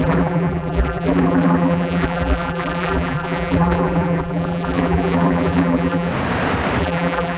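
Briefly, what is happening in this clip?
Aerial fireworks display: a continuous barrage of shell bursts, dense with sharp crackling pops over repeated deep booms.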